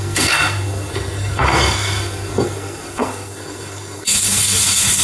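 A few brief hisses and two ticks, then about four seconds in a stovetop pressure cooker's whistle cuts in with a sudden loud hiss of escaping steam. Pressure has built and the weight is lifting to vent. This is one of the whistles counted to time the boiling vegetables.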